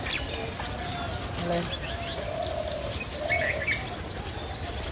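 Rural outdoor ambience: birds chirping in short calls over a steady background noise.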